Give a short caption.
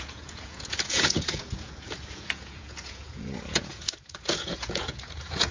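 Ice crust on a metal patio table cracking.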